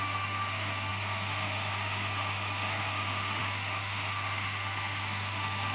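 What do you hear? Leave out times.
LUNAR electric burr coffee grinder running steadily while grinding coffee beans.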